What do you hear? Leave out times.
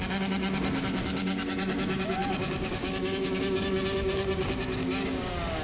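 Yamaha YZ125 two-stroke dirt bike engines running hard under throttle at close range.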